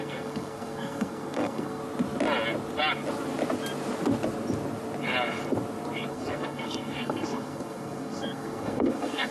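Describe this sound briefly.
A lioness feeding on a carcass.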